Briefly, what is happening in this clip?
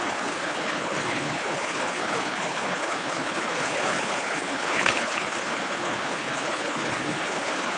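Steady rushing of a rocky creek's water flowing over stones.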